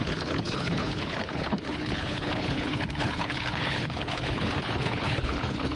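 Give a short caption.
Bulk waste truck compacting a load: continuous crackling and crunching, like wood splintering, over a steady whine that drops out and comes back a few times.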